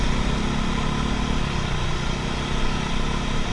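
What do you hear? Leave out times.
Motorcycle engine running under way, with wind and road noise, picked up by an action camera's built-in microphone.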